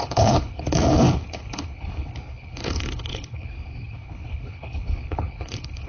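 A nylon zip tie being pulled through its lock: quick runs of ratcheting clicks in three short bursts, mixed with the rustle of a plastic wiring loom being handled.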